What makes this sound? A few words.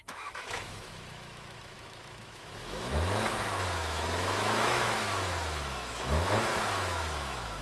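car exhaust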